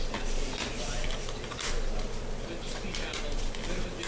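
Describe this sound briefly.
Panini Prizm football cards being thumbed through by hand: faint, scattered clicks and slides of card edges against one another.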